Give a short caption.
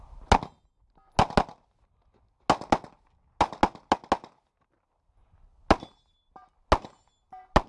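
Semi-automatic pistol fired rapidly, about two dozen shots, mostly as quick double taps, with short pauses between groups of shots.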